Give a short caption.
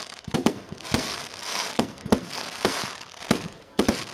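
Professional display fireworks.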